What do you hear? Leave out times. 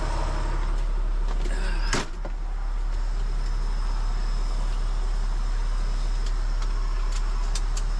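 Diesel engine of a Peterbilt 389X heavy tow truck heard from inside the cab, a steady deep rumble, as it gets under way with a dump truck in tow.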